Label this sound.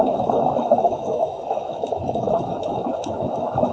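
underwater bubbles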